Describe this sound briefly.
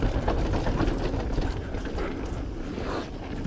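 Wind buffeting the microphone over the tyres of a Yeti 160E e-mountain bike rolling fast down a dirt trail, with frequent small clicks and rattles as the bike runs over bumps and roots.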